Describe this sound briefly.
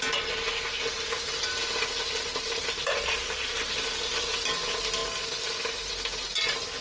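Hot oil sizzling steadily in a Dutch oven over the browned-chicken fond, with a few sharp knocks against the pot and a steady hum underneath.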